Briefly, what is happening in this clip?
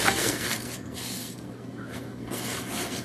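Clothing rustling in short scattered bursts as it is handled and packed into a bag.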